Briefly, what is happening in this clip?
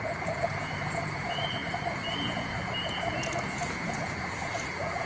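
A steady chorus of small calling animals.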